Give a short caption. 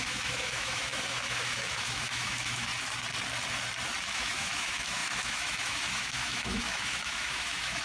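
Diced meat and flour frying in a pan under a layer of raw red chile sauce: a steady sizzling hiss with scattered small pops.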